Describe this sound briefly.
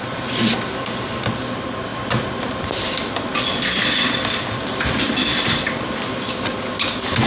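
Plastic snap clips of an HP 245 G8 laptop's case clicking sharply one after another as a plastic card is worked along the seam between the keyboard deck and the bottom cover.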